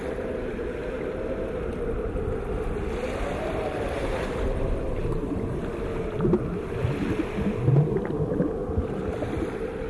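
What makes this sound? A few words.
water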